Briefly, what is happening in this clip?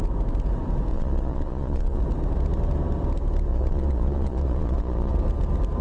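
Car interior driving noise heard from inside the cabin: a steady low rumble of tyres and engine on the road. Faint whining tones drift slowly up and down in pitch as the speed changes.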